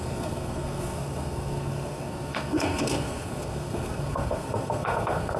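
A few light metallic clicks and taps of a wrench working the carrier-bearing adjusters of a Ford 9-inch differential, a couple about halfway through and a quick cluster near the end, over a faint steady low hum.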